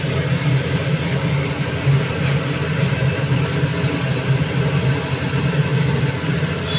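Steady low hum with a hiss over it, the running noise of a kitchen while a steel spatula stirs peas and masala in a non-stick kadhai on a gas burner.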